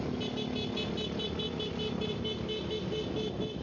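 Motor scooter engines running, with wind on the microphone. About half a second in, a rapid string of short, high beeps starts, about six a second.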